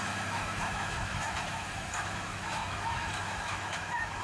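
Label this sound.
tractor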